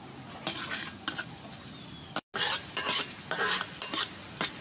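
Chopped garlic sizzling in hot oil in a metal wok, stirred with a metal ladle that scrapes the pan in repeated strokes. The sound breaks off briefly about two and a half seconds in, and the scraping is louder after the break.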